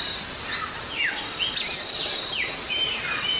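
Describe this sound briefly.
Outdoor ambience of many birds chirping and calling over a steady high-pitched insect drone.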